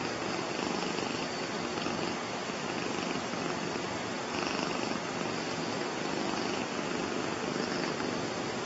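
Long-haired grey tabby cat purring steadily and softly.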